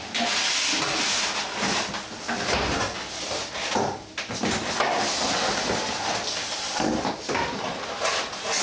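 Packaging being handled: loud, irregular rustling and scraping, with scattered knocks.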